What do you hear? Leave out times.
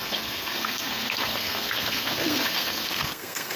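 Tofu and tempe in sweet soy stew simmering and sizzling in a metal wok, a dense crackling hiss, with the spatula now and then scraping the pan.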